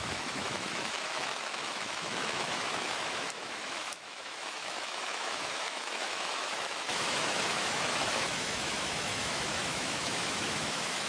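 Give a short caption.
Heavy hurricane rain pouring onto open creek water, a dense steady hiss of drops hitting the surface.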